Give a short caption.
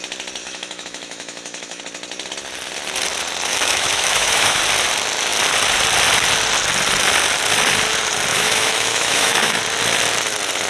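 String trimmer running, its spinning line whipping through thick grass with a rapid rattle while the motor's pitch wavers.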